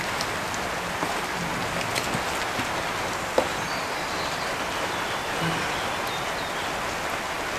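Steady hiss of light rain, with a few faint clicks, one about three and a half seconds in.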